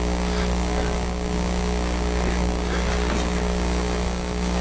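Steady electrical mains hum: a low, even buzz with a stack of higher overtones that holds unchanged throughout.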